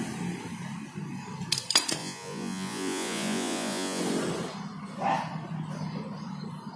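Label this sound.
vehicle engine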